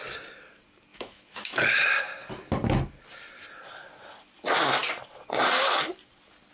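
A man blowing his nose hard twice into tissue paper, two forceful hissing blows about half a second each, his nose running from the heat of a super-hot chilli pepper. A heavy breath and a short thump come a couple of seconds before.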